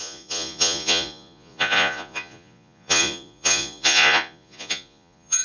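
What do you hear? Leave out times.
Hand hammer striking a punch driven through a red-hot steel hammerhead on an anvil, punching out the eye.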